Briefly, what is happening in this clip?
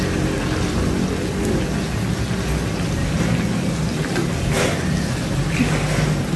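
Shrimp deep-frying in a wok of hot oil, a steady sizzling and bubbling.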